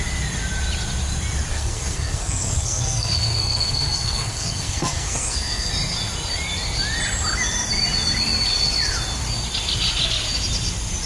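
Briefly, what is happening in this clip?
Outdoor ambience of several birds calling: repeated high trills and short falling whistles, over a steady high-pitched hum.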